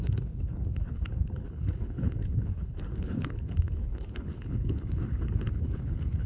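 Lawn mower air filter burning in open flames: a steady low rumble of fire with scattered crackles and snaps.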